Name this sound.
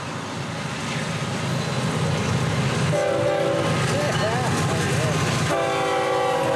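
diesel locomotive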